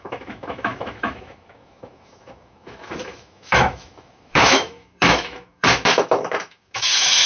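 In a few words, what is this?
woodworking tools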